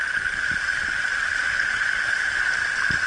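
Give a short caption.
Steady high-pitched drone of a cicada chorus in the bush, unbroken throughout.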